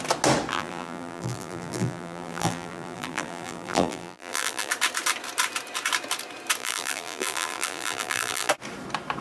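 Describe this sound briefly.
Rapid plastic clicking and clattering of a FII 3x3 speed cube, lubricated with shock oil, being turned one-handed in bursts of fast turns with short pauses between them.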